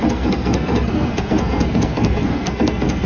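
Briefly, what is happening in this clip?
Automatic PVC label dripping machine running: a steady mechanical hum from its motors as the multi-needle dispensing heads move over the mould, with many small sharp ticks in quick succession.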